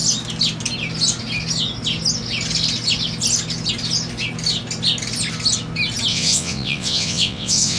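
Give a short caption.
A group of house sparrows chirping rapidly and without a break, many short, sharp chirps overlapping, as males flutter and display around one another in spring courtship. A steady low hum runs underneath.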